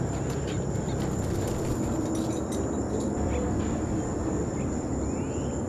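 Evening outdoor ambience: crickets trilling steadily in one high, unbroken tone over a low, steady rumble, with a few faint ticks and a short rising chirp near the end.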